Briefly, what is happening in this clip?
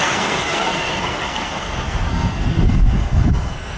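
Electric motor and gears of a radio-controlled scale pickup truck whining as it drives, with wind gusting on the microphone.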